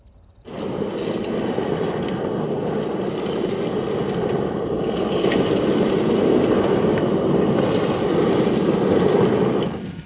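Tyres of an electric Mercedes G580 churning loose gravel as the vehicle spins on the spot in a G-turn, with stones spraying and ticking. The noise starts suddenly about half a second in and cuts off near the end.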